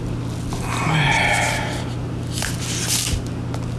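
Fingers pressing a replacement iPhone display down into the phone's frame: a single sharp click, then a brief scrape of glass and plastic. Just before, a short breathy sound like an exhale.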